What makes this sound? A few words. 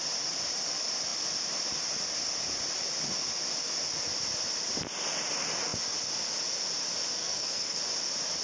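waterfall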